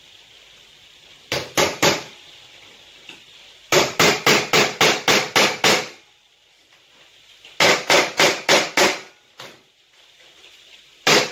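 Hammer blows driving a screw through an old thin metal tin tray to punch holes in it. Three blows, then three quick runs of rapid blows, about four a second, with short pauses between.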